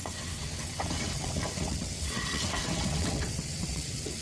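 Pan of curry gravy at a rolling boil: a steady low bubbling full of small pops, with a few light clicks.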